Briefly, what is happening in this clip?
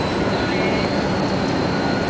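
Crawler bulldozer's diesel engine running steadily close by, a constant low hum with short high squeaks repeating now and then.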